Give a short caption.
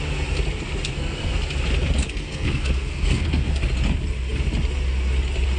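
Off-road vehicle's engine running low and steady as it crawls along a rough dirt track.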